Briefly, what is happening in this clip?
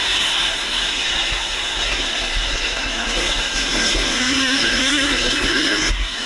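Dirt bike engine revving hard and climbing in pitch again and again as it runs up through the gears, with wind rushing over the helmet-mounted microphone.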